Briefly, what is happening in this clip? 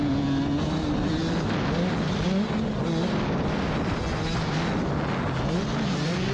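Dirt bike engine being ridden hard, its pitch climbing and dropping as the rider works the throttle and gears.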